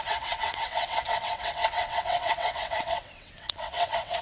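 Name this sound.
hand saw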